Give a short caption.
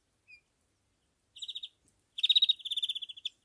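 Small songbirds at a feeding table giving short, rapid, high-pitched trilled calls in several bouts, with single high notes in between. A few soft low flutters or rustles are also heard.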